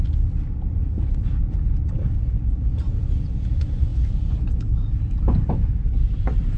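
Car running slowly along a wet road, heard from inside the cabin as a steady low rumble.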